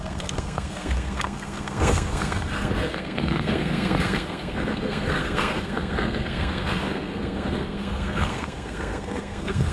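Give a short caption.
Rustling and footsteps through long grass with wind on the microphone, over a steady low hum.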